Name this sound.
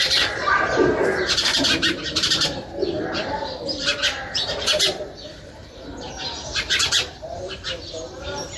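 house sparrow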